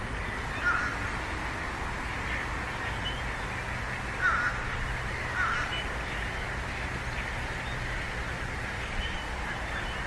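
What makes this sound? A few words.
bird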